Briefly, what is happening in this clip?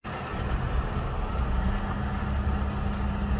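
Brightline passenger train passing close by: a loud, steady rumble of wheels and running gear on the rails.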